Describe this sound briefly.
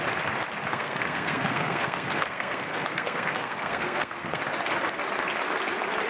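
Large stadium crowd applauding, a dense, steady patter of clapping from the stands.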